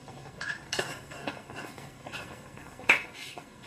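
A small spice jar being handled over a cooking pot: a few light clicks and knocks, the sharpest just after three seconds in.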